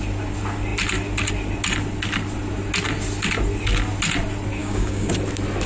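Computer keyboard keys clicking as a short command is typed: about a dozen irregular keystrokes, bunched in the middle seconds, over a low steady hum.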